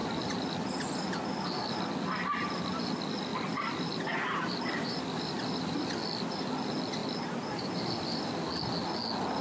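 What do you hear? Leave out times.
Crickets chirping in a faint, steady, rapidly pulsing trill.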